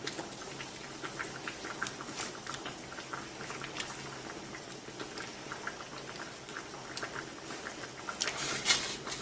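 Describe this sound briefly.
Silicone pastry brush dabbing beaten egg onto raw pastry.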